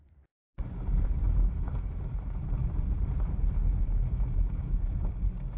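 About a second in, after a brief dropout, the loud steady noise of a vehicle driving on a dirt road begins, with wind buffeting the microphone.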